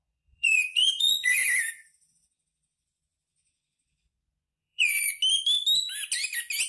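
Orange-headed thrush singing loudly in two phrases of clear whistled notes that glide upward and break into rapid trilled notes. The first phrase is short, about half a second in; the second is longer and begins about four and a half seconds in.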